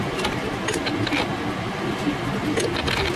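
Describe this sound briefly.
Scattered metallic clicks and knocks from a four-jaw lathe chuck being turned and adjusted by hand while a workpiece is dialled in.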